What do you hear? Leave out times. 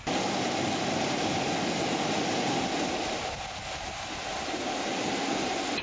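Steady rushing hiss of stream water flowing over rocks.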